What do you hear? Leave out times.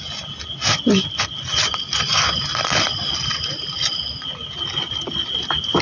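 Hands scraping soil and plucking termite mushrooms from the ground: faint, irregular crunches and rustles, a few of them louder. Under them runs a steady high trill of night insects.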